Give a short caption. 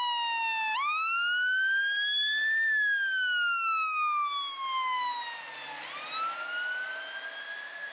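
Road traffic.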